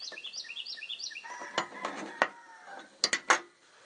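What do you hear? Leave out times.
Scattered light metal clinks and taps.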